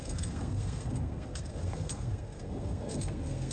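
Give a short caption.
Vehicle driving slowly over rough river ice, heard from inside the cab: a steady low rumble of tyres and engine with scattered sharp clicks and rattles.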